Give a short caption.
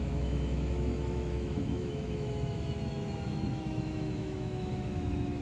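Karosa B951E city bus heard from inside the passenger cabin while driving: engine and drivetrain running, with a whine that rises and falls in pitch as the bus speeds up and slows down, a couple of brief knocks late on.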